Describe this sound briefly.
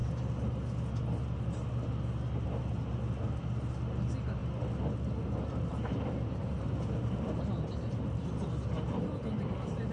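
Running noise of a JR West 681 series electric train heard from inside a motor car at speed: a steady low rumble from the wheels and running gear that holds even throughout.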